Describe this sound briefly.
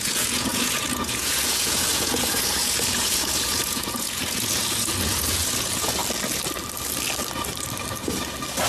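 Paper liner rustling and crinkling as a sheet of raw pizza dough is peeled and unrolled from it.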